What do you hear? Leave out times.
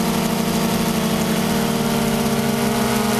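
DJI Phantom 2 quadcopter's electric motors and propellers buzzing, picked up by the GoPro slung beneath it, the pitch shifting in steps as the drone manoeuvres.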